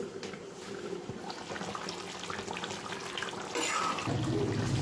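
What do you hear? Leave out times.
Mutton curry bubbling on a gas stove.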